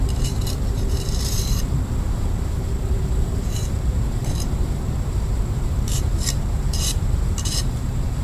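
A hand tool scraping and carving wet hardpan in a posthole: a series of short, irregular scrapes, one longer about a second in, over a steady low rumble.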